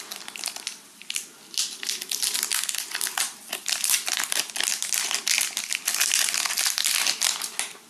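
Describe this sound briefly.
Thin clear plastic film wrapper crinkling as it is peeled by hand off a small camera battery, a dense run of irregular crackles.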